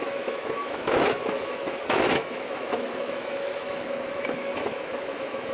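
Hydraulic excavator running with a steady engine noise and whine, broken by two short, loud crashes about a second apart early on, as earth and water come down.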